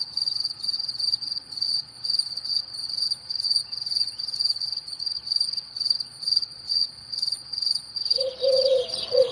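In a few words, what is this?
crickets, birds, stream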